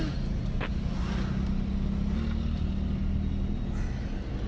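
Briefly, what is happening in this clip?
Steady engine and road noise of a moving car, heard from inside the cabin, with a low hum throughout.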